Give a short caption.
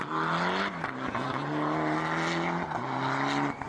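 Rally car engines at full throttle, rising in pitch through each gear and dropping back at every shift, with sharp cracks at the gear changes, as cars accelerate out of corners on a tarmac rally stage.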